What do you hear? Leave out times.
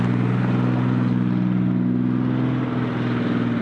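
Small tow tractor's Nissan diesel engine running steadily at a constant speed.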